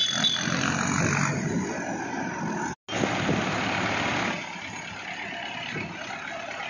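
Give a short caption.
Engines of a procession of Trakstar tractors running as they drive slowly in convoy, mixed with street traffic noise.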